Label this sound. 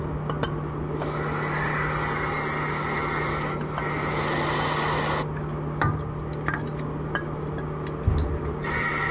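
aerosol spray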